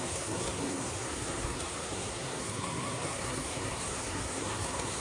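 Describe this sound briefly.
Water from a backyard pond waterfall cascading over rocks into the pond.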